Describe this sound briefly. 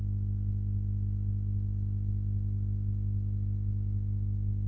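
Steady electrical hum, a low drone with a stack of higher overtones, unchanging throughout.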